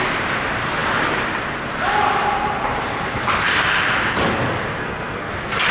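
Ice hockey skates scraping and carving on the rink ice in several hissing strokes, with one sharp crack of a stick or puck impact about four seconds in.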